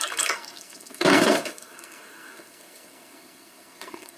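Water poured from a plastic filter pitcher into a glass tumbler, with short splashes and drips. About a second in comes a louder knock as the pitcher is set down on the counter, then a few faint sips from the glass near the end.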